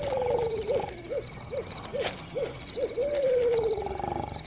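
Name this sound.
snoring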